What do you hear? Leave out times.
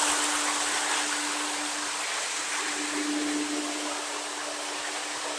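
O gauge electric model train running round the layout loop: a steady rolling hiss of wheels on the metal track with a steady low hum.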